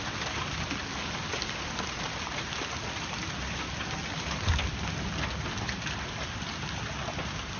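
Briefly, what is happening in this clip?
Heavy hailstorm with golf-ball-sized hail: a steady hiss of hail and rain pelting the street, cars and lawn, broken by sharp cracks of single hailstones striking hard surfaces.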